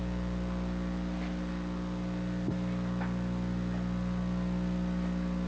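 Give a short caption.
Steady electrical mains hum with a few faint clicks.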